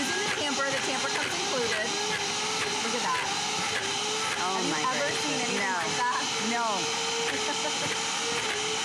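Dash high-speed blender running at full power, grinding peanuts alone into peanut butter, strong enough to draw out the nuts' own oil. It is a steady, loud whir with a wavering pitch, and its motor note settles into one steady tone from about halfway through.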